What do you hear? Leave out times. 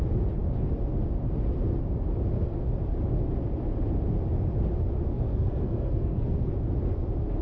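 Car driving at a steady speed: a constant low rumble of engine and road noise with no breaks or changes.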